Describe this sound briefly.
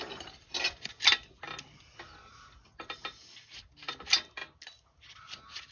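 Steel hoof-paring blade scraping along a donkey's hoof wall and iron shoe, with irregular scrapes and sharp metallic clicks as the blade catches the shoe and nail heads.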